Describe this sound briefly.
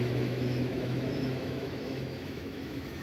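Electric train pulling away.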